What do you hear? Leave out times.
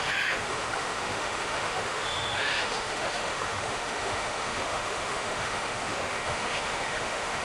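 River water rushing steadily at a river confluence. A few brief sharp sounds stand out.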